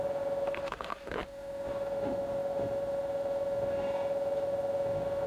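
A steady, even hum at one pitch, broken about half a second in by a few sharp clicks and a brief dip.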